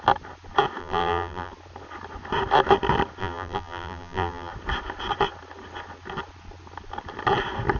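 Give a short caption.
Muffled, irregular rustling and scraping from a harness-mounted camera rubbing against the pilot's jacket and harness as he moves.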